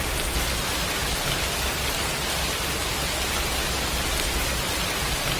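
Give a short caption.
Heavy rain pouring steadily, a dense, even hiss that does not let up.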